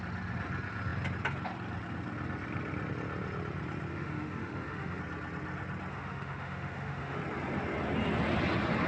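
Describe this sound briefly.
Kubota DC-70 combine harvester's diesel engine running steadily as the tracked machine crawls down aluminium ladder ramps.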